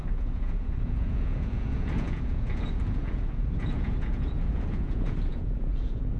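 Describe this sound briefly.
Bus driving along, heard from the driver's cab: a loud, steady low engine and road rumble with frequent short clicks and knocks throughout.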